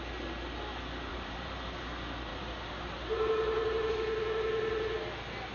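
Disney Resort Line monorail running, with a steady horn tone sounding for about two seconds from about three seconds in.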